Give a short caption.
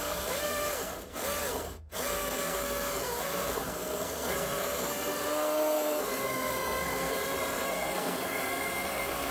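Milwaukee M18 Fuel cordless chainsaw's electric motor whining as the chain cuts through a log. Its pitch dips under load and shifts with the variable-speed trigger.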